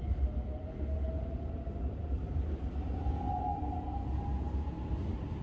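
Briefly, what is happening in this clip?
Keikyu 1000 series electric train pulling out of the station and accelerating past, its Toyo hybrid SiC-VVVF inverter giving a whine that rises steadily in pitch over the rumble of wheels on rails.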